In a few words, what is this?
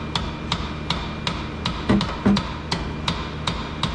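hammer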